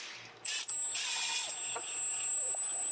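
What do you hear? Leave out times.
Milwaukee Fuel cordless impact wrench running on a 13 mm sway bar link nut that is being counterheld with a wrench, loosening it against spring tension in the sway bar.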